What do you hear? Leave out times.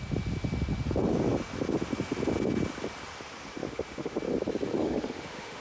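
Surf washing on a beach.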